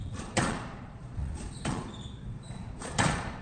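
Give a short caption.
Squash rally.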